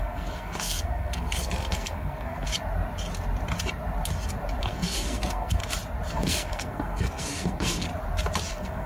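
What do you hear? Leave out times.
A sheet of origami paper being folded and creased by hand: repeated short rustles as fingertips rub and press along the folds.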